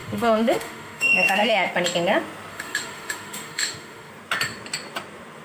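A spoon and a small glass jar knocking and clinking against a glass mixing bowl as peanuts are tipped in and stirred into chopped vegetables, with several short clinks in the second half.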